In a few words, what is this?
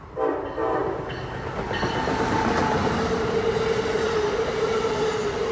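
train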